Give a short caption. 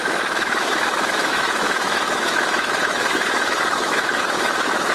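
BR Class 25 diesel D5217's Sulzer 6LDA28 six-cylinder engine working hard at full power, a steady loud thrash heard from a window of the moving train, mixed with rattle from the running train.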